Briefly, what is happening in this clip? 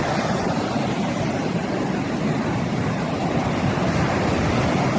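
Ocean surf breaking and washing up a sandy beach: a continuous rush of water and foam.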